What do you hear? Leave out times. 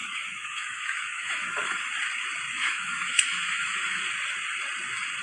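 Steady rushing noise.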